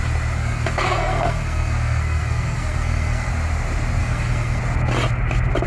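A steel plate scraping cooked rice out of an aluminium pot and tipping it into a wok: a few short scrapes and light knocks about half a second in and again near the end, over a low steady rumble.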